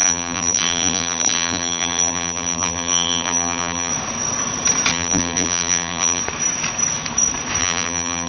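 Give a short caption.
Woven-nylon multitool sheath handled close up: rustling and scraping of the fabric.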